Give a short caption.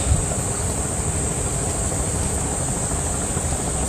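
Insects chirping in a continuous high-pitched chorus, over a low background rumble.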